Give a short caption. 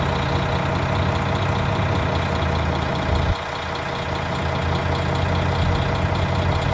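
O-Train diesel railcar engines idling steadily while the train stands at the station.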